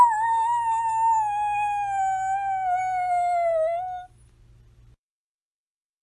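A single long howl, "Aroooooo": it rises sharply, then holds and sinks slowly in pitch, and stops about four seconds in.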